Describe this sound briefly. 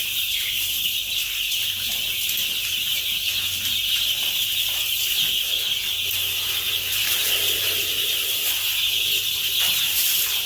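A large flock of young Australorp and Rhode Island Red chicks peeping together in a dense, continuous high-pitched chorus over a low steady hum.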